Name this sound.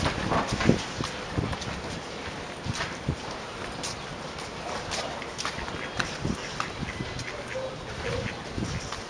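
wind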